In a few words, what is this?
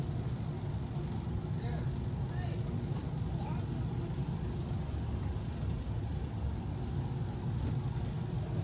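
ambient noise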